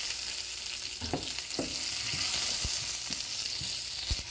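Chopped garlic, ginger and pandan leaf sizzling in hot oil in a nonstick frying pan. A wooden spatula stirs them, with a few knocks and scrapes against the pan.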